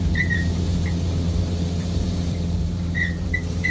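John Deere 5210 tractor engine running steadily under load, driving a straw chopper that blows chopped wheat straw into the trailer. Short high squeaks sound over the drone, a few in quick succession near the end.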